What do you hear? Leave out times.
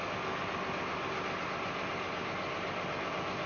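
FAWDE six-cylinder diesel engine running steadily at a constant speed on a test stand, a continuous loud engine drone.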